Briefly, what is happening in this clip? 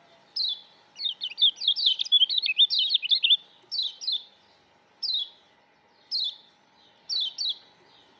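Lombok yellow white-eye (kecial kuning, a Zosterops white-eye) calling.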